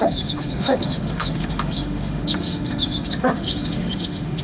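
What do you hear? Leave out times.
Newly hatched chicks peeping almost without pause, in quick clusters of short, high, falling notes, with a few sharp taps among them.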